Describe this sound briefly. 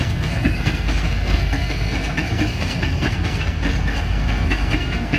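A train passing on the tracks: a steady low hum from the locomotive.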